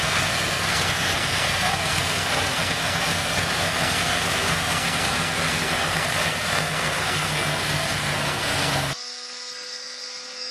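Antonov An-2's nine-cylinder Shvetsov ASh-62 radial engine running with its propeller turning just after a cold start, a loud low pulsing beat. Near the end it cuts off suddenly to a much quieter steady hum.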